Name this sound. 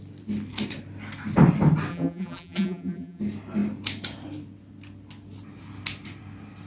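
scissors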